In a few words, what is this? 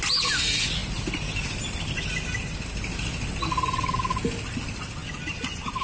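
bird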